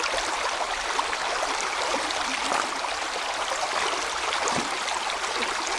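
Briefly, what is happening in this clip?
Shallow river water rushing steadily over stones and around a woven bamboo fish trap set in the current, with a few short splashes from wading and handling the trap.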